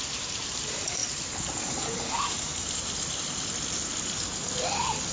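Steady splashing of water from a tiered park fountain. A few faint, short, rising calls sound over it.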